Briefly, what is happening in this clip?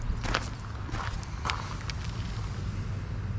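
Footsteps crunching on gravel, a few irregular steps early on, over a steady low vehicle engine hum.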